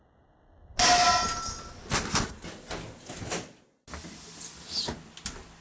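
A single loud gunshot about half a second in, with a ringing metallic tone after it, followed by a run of sharp knocks and clatter. The sound drops out for an instant, then a few more knocks.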